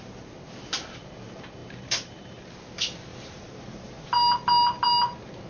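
Three sharp clicks about a second apart, then a Puritan Bennett 560 ventilator sounds its alarm as three short beeps in quick succession. The alarm signals that DC power from the wheelchair has been lost and the ventilator has switched to its internal battery.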